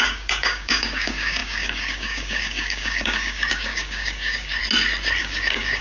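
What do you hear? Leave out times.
A spoon clinking and scraping irregularly against a glass bowl as softened, microwave-melted marshmallows are stirred.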